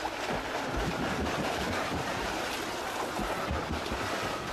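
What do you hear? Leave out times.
Swimmers' freestyle strokes splashing and churning the water in a pool race, a steady wash of splashing with low wind rumble on the microphone.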